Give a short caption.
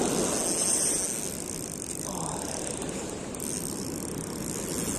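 A Shimano Sahara C3000 HG spinning reel being cranked close by, its gears ticking, over surf washing up the beach.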